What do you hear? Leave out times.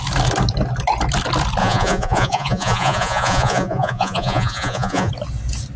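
Close handling noise as coffee is fixed in a paper cup.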